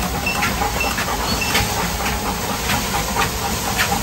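A motorised dog treadmill running at low speed, with a large Presa Canario's paws pattering lightly and evenly on the belt, about three to four soft footfalls a second.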